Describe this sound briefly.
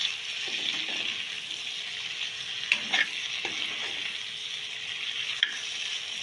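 Chunks of boiled plantain (vegetable banana), tomato and onion sizzling steadily in oil in a wok. A metal spatula stirs them, with a few sharp scrapes and clicks against the pan.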